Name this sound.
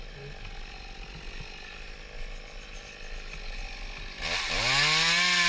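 chainsaw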